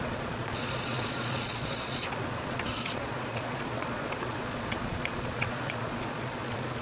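A Happy Cow micro RC submarine's tiny electric motors run in air in short high-pitched bursts as its transmitter controls are pressed. There is a brief burst at the start, a longer one of about a second and a half, and a short one about two and a half seconds in, followed by a few faint clicks.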